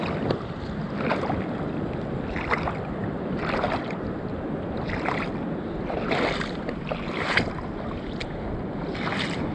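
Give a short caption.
Steady wind noise on the microphone.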